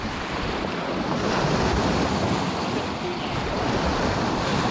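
Wind-driven waves washing steadily against the lakeshore, with strong wind buffeting the microphone.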